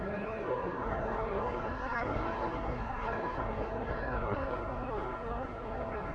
Valparaíso, Chile - church bells and car tyres
Sunday church bells and a typical sound of this corner: car horns and squeaking tyres, because of a very steep road with curves.
(Sony PCM D50)
Valparaíso, Región de Valparaíso, Chile